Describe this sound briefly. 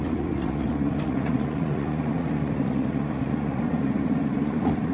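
New Holland C175 compact track loader's diesel engine running steadily while the machine works, lifting its bucket and travelling on its tracks.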